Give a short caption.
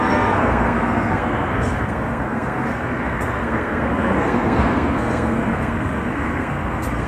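Steady outdoor street noise: a low rumble and hiss, with a few faint clicks.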